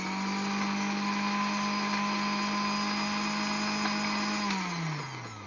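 Electric mixer grinder (mixie) running at full speed, blending sugar and oil in its stainless-steel jar. It is switched off about four and a half seconds in, and the motor winds down with a falling pitch to a stop.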